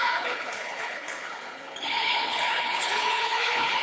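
A basketball is bounced a few times on a hardwood court as a free throw is set up, with voices echoing in a large gym. From about halfway a long, high call and more voices run on over it.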